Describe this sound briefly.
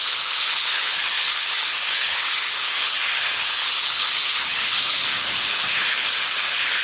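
Electric angle grinder with an abrasive disc grinding a steel knife blade, a loud steady hiss.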